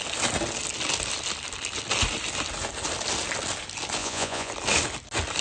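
Clear plastic bag crinkling and rustling as hands unwrap a small radio from it, with irregular crackles throughout.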